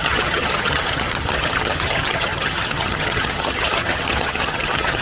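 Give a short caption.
Heavy rain falling steadily, pattering on an umbrella and the street, with a few sharp drip ticks.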